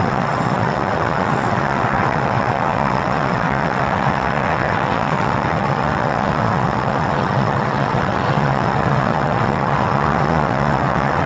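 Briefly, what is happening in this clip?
Distant Federal Signal 2001 outdoor warning sirens sounding the Attack signal.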